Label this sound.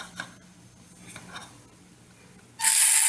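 electric motor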